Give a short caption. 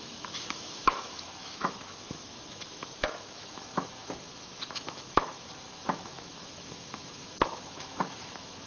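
Tennis racket hitting balls fed by a ball machine.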